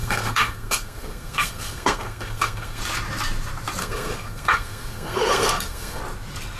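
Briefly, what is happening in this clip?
Light clinks and taps of brushes against a ceramic watercolour palette as paint is picked up and mixed, scattered irregularly.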